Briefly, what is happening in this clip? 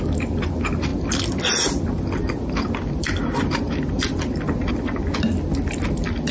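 Close-up sounds of someone eating spicy zucchini noodles, small biting and chewing sounds over a steady low hum. Three short, louder, noisy sounds stand out.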